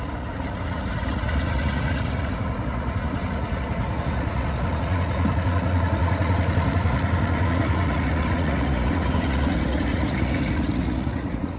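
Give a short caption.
Class 47 diesel locomotive's Sulzer V12 engine working hard as it pulls a train of Mark 3 coaches away.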